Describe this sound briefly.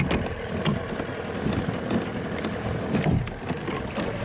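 Kayak moving on the water: water washing and lapping against the hull.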